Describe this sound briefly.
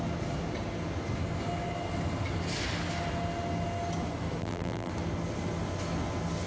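CARER K12 electric forklift driving slowly, its electric drive running with a steady hum and a thin whine that comes and goes.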